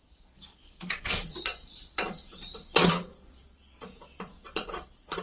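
Irregular sharp clicks and metallic knocks of a screwdriver and screws against a microwave oven's metal chassis as the screws holding the magnetron are taken out. The loudest knock comes about three seconds in.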